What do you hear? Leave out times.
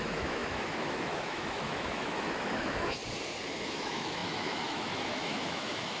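Water rushing steadily over a small waterfall, a continuous hiss-like roar. Its level and tone shift abruptly several times.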